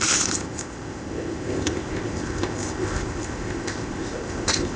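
Eating by hand: fingers mixing rice with sambal goreng and krupuk crackers on a plate, with a short crackle about a quarter second in and another near the end, and faint small clicks between them. A steady low hum runs underneath.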